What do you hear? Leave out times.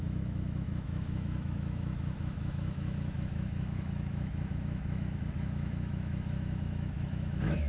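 Triumph Daytona 675's inline-three engine with an Arrow aftermarket exhaust idling steadily at a standstill.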